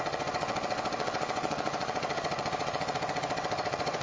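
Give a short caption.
Hydraulic press pump running steadily under load with a fast, buzzing hum as the ram presses down on a small model airplane engine.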